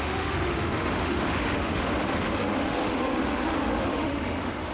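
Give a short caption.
Boeing 737-800 airliner on final approach, its CFM56 jet engines passing low overhead.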